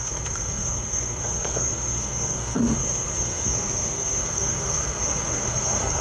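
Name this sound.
engine cranking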